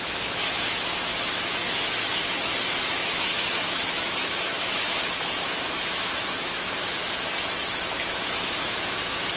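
Steady road noise of a camper van driving in the rain, heard from inside the cab: tyres hissing on the wet road and rain on the windscreen, an even noise that does not change.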